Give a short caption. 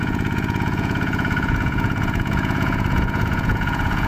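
Kubota ZT140 walking tractor's single-cylinder diesel engine running steadily as it drives closer, growing louder throughout.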